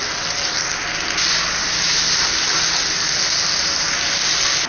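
Onion-tomato masala with spices sizzling as it fries in oil on a tawa: a steady frying hiss. It grows louder about one and a half seconds in and drops back abruptly near the end.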